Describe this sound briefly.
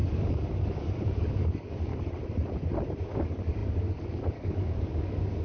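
A ship's engine rumbling steadily under way, with wind buffeting the microphone and the rush of churned water from the wake along the hull.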